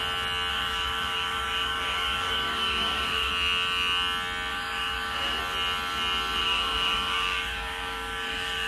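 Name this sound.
hair clippers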